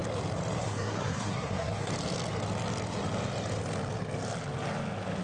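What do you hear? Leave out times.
Race boat engines running at full throttle as the boats pass.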